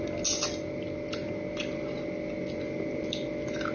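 Close-up mouth sounds of a person eating rice and fish curry by hand: wet chewing with sharp smacking clicks, two louder ones about half a second in and fainter ones scattered after. A steady faint hum runs underneath.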